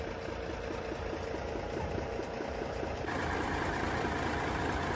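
Dumper truck's diesel engine idling with an even, fast beat, started for the first time in many days. About three seconds in it gets louder and harsher.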